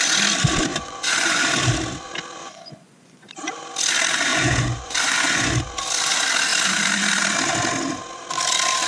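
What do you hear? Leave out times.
Turning tool cutting the inside of a spinning beech bowl on a Nova Saturn wood lathe.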